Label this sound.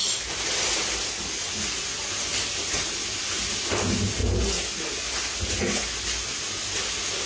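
plastic bag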